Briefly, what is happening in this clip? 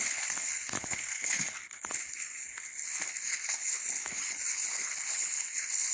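Rustling and crackling of dry banana leaves and grass as someone moves through a banana plantation, with many short clicks.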